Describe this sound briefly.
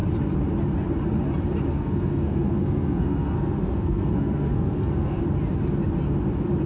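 Steady cabin noise of a Boeing 737-800 from inside the passenger cabin.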